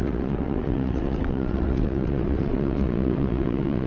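Wind rumbling on the microphone, a steady low noise with no clear tone.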